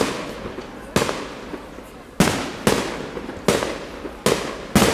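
Aerial fireworks shells bursting: about seven sharp bangs at irregular intervals, each trailing off in echo.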